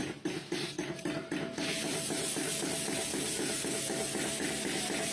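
Flame-heated hot-air engine of a non-electric table fan running, with a steady rhythmic clatter of about five beats a second. A steady hiss joins about one and a half seconds in.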